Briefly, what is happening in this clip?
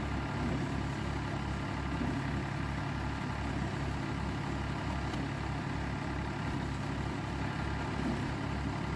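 Tractor engine running steadily, driving a Dasmesh paddy thresher through its PTO shaft. The thresher's drum whirs at constant speed as bundles of rice sheaves are fed in.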